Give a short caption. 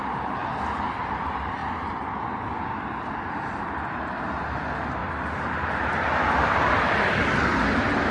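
Road traffic passing close by.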